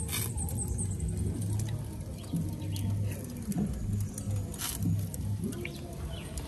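Chicken on a steel-drum jerk pan grill over a fire, crackling with scattered small pops, with two sharper cracks: one about half a second in and one about four and a half seconds in. A few faint bird chirps.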